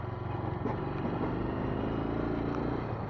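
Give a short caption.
Keeway Brusco 125 motorcycle engine running on the move, its pitch rising and falling with the throttle.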